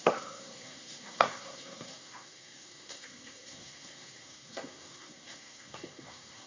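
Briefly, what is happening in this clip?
Wooden spatula stirring thick tomato sauce in a nonstick pan.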